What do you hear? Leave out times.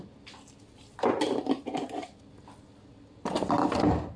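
Kitchen handling sounds from a large glass storage jar of brown sugar.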